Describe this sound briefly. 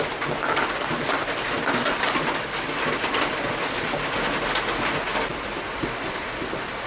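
Steady rain falling, a constant hiss dotted with fine drop ticks.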